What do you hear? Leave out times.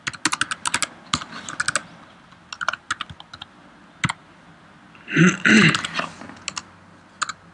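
Computer keyboard typing in short bursts of keystrokes, separated by pauses.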